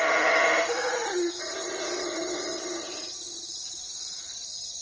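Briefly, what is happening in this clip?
Night forest ambience.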